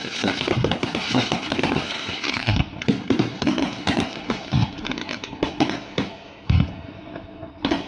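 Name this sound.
fireworks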